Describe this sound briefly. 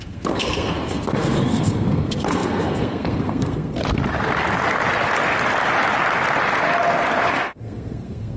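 Tennis rallies.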